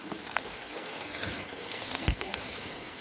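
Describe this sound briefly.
Steady rush of a shallow river running over rocks.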